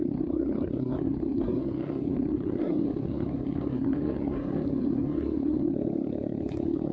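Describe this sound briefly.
A 125cc dirt bike's engine runs under riding, its revs rising and falling with the throttle.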